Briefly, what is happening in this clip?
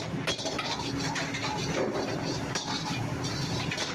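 Steel ladle clinking and scraping against an iron wok as fried rice is stirred and tossed, many quick knocks in a row, over the steady rush of a high-flame gas burner.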